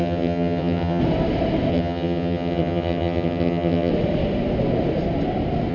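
Steady low rumble and hum of a large store's indoor ambience, with faint steady tones and no distinct events.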